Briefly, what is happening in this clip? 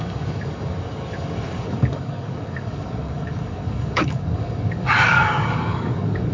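Road and engine noise heard inside a moving car's cabin: a steady low rumble, with a few sharp clicks and knocks.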